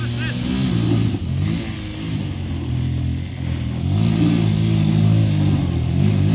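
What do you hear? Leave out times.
Dirt bike engine running hard under load, its pitch wavering as the rider works the throttle to climb a steep, loose dirt slope. It gets steadily louder as the bike comes closer.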